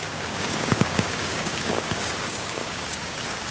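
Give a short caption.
Steady rain falling, with a few brief louder ticks now and then.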